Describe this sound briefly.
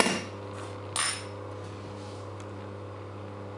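A fork and plate clinking now and then as spaghetti is arranged on the plate: about five separate sharp clinks and knocks, over a steady low hum.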